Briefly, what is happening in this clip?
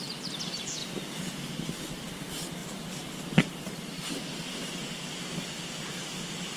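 Birds chirping and singing in the open pasture, with a steady high hum under them.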